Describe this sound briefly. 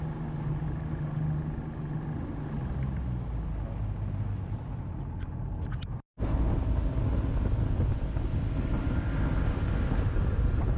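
Mariner outboard motor running as a bass boat travels along the river, with wind rushing over the microphone.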